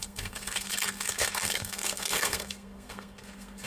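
Plastic trading-card pack wrapper crinkling and tearing as a pack is opened, with a dense burst of crackling about a second in that lasts under two seconds.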